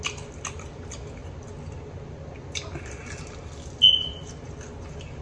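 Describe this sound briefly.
Close-miked mouth sounds of eating chicken wings: chewing and biting into the meat, with scattered wet clicks and smacks.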